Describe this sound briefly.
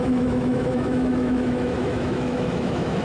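Electric-hauled freight train passing at speed.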